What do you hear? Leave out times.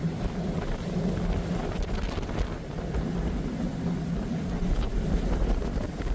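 Hurricane-force wind making a loud, rough rush that swells and eases in gusts, buffeting the microphone.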